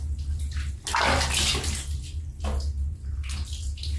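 Water splashing and dripping as hands wash a wet kitten over a plastic basin, in several short bursts, the loudest about a second in.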